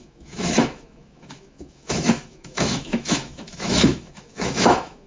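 Chef's knife chopping fresh ginger on a plastic cutting board: about seven separate cuts, unevenly spaced, each a short knock of the blade against the board.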